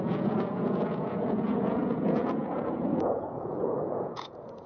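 Loud rumbling jet noise with crackle from a JF-17 Thunder's single Klimov RD-93 afterburning turbofan as the fighter manoeuvres overhead, easing off about four seconds in.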